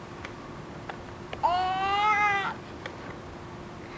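A baby gives one high-pitched squeal, about a second long, starting a little over one and a half seconds in.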